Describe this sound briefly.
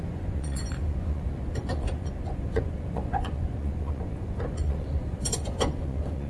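Irregular light clicks and clinks of hand tools being handled during a tyre change, some with a short metallic ring, over a low steady hum.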